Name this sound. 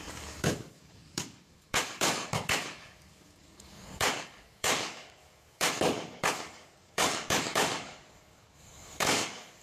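firecracker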